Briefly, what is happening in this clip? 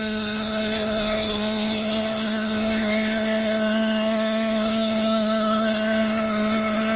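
Serpent SRX8 1/8-scale nitro buggy's glow engine running on the bench at a fast idle during its first break-in heat cycle.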